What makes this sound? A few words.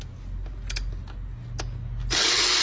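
power ratchet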